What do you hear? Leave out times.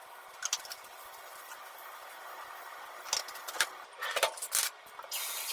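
Hamburg steak patties sizzling in a frying pan, a steady fine hiss.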